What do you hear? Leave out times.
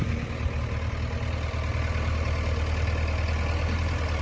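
JCB backhoe loader's diesel engine running steadily with a deep hum.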